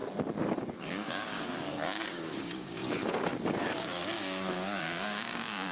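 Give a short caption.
Motocross bike engines revving hard as riders race past, the pitch climbing and falling repeatedly with throttle and gear changes.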